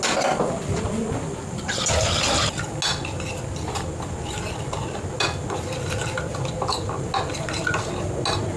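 A metal spoon stirring yogurt and ground spices into a paste on a ceramic plate, with scattered sharp clinks of the spoon against the plate and a brief scrape about two seconds in.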